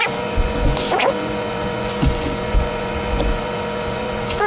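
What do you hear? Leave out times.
Small handling noises of gloved hands drawing pull string through igniter cups with an upholstery needle.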